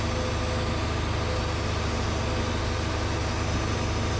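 TIG (argon) welding in progress: a steady low hum with a hiss over it from the burning arc and the welding machine.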